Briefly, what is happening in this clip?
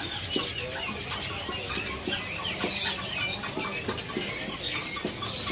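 Many caged songbirds chirping and calling at once, a dense overlapping chorus of short high notes and quick whistled glides, with a few sharper notes standing out now and then.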